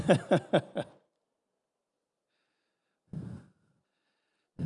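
A man's breath into a close body-worn microphone: two short sighing exhalations, the second longer, with dead silence around them.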